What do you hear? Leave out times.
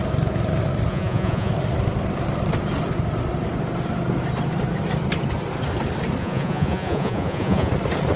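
Cessna 175's piston engine and propeller running steadily, with a few faint clicks over the drone.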